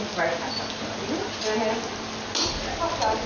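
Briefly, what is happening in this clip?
Schmalznudel dough rings sizzling as they deep-fry in hot oil, a steady crackling hiss.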